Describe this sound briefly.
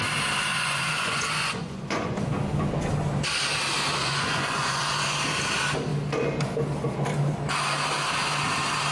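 J2L2 PET bottle blow moulding machine running.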